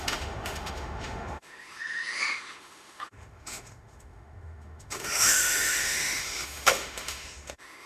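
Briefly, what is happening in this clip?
Losi 1/16-scale no-prep RC drag car launching and running down concrete: a rising electric-motor whine over tyre noise. It comes as several short passes that cut off abruptly.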